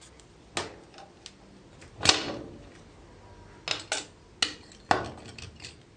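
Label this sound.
water valve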